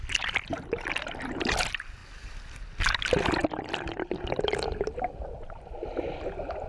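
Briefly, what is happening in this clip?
Sea water heard through a handheld action camera dipped into shallow surf.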